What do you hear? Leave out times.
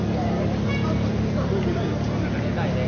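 A vehicle engine idling with a steady low hum, under scattered voices of people.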